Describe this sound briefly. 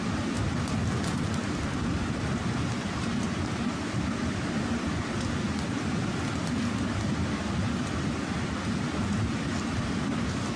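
Smoking wood campfire crackling over a steady rushing hiss.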